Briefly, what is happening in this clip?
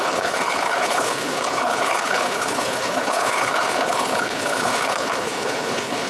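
A rattling old bicycle being ridden, heard from on the bike: loose parts rattle with sharp clicks here and there while the chainguard scrapes, the scraping coming and going in short stretches.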